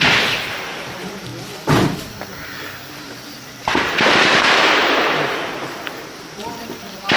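Distant gunshots during a gunfight, four sharp reports spaced a second or two apart, each followed by a long rolling echo; the one about three and a half seconds in echoes the longest.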